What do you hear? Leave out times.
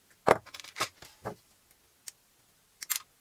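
Side nippers snipping plastic model-kit parts off a gold-plated runner.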